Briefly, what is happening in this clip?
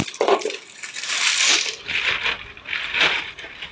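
Plastic packaging bags rustling and crinkling in bursts as vacuum cleaner parts are handled and pulled out of them.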